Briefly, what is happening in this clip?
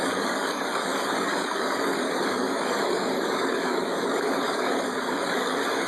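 Slushy margarita and ice churning and gushing steadily in a cooler, circulated at full power by a 1¼ horsepower garbage disposal through a return feed pipe.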